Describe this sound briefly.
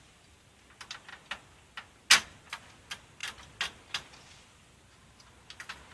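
Sharp clicks and taps of hands handling the metal and plastic parts of an opened Sony SLV-60HFBR VCR's tape mechanism.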